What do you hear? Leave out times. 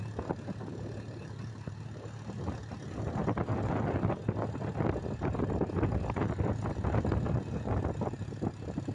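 Motorcycle engine running while the bike is ridden, steady under a rough, fluctuating ride noise.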